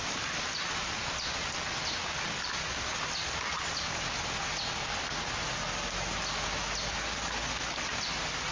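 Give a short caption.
Outdoor ambience: a steady hiss with scattered faint clicks.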